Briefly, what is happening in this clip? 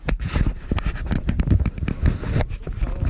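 Handling noise on an action camera's microphone: irregular rubbing, scraping and low rumbling as the camera is gripped and moved by hand.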